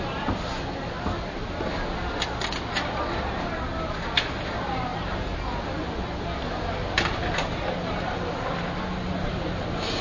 埔里魚市場, Puli Township - night market
night market, Many people are dining
12 November 2016, 20:30